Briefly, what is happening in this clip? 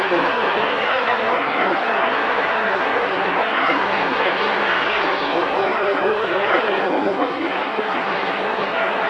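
Steady noise of busy city street traffic passing close by.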